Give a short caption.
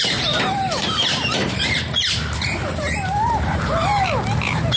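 A flock of parakeets chattering and squawking while feeding, with many overlapping short chirps and squeals.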